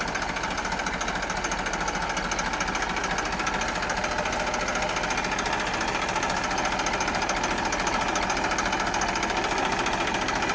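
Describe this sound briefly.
Massey Ferguson 1035 DI tractor's three-cylinder diesel engine running with a fast, even clatter.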